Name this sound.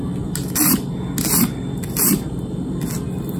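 vegetable peeler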